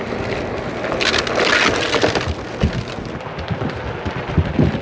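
A Onewheel's tire rolling onto and across a wooden plank footbridge, with scattered knocks and rattles from the boards as it passes over them.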